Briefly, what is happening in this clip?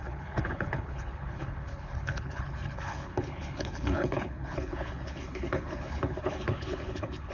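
Power seat switch being pried and pulled apart by hand against a wooden workbench: scattered small clicks, scrapes and rubbing of the plastic housing and brass contacts, over a steady low hum.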